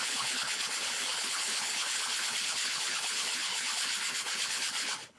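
A 3D-printed plastic gear being sanded: a loud, steady hiss that cuts off shortly before the end.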